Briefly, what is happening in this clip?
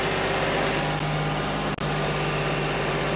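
Kioti NS6010 HST compact tractor's diesel engine running steadily while the tractor drives and works the front loader.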